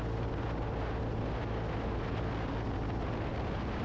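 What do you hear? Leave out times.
UTV engine running steadily while driving over desert dirt, with wind buffeting the microphone.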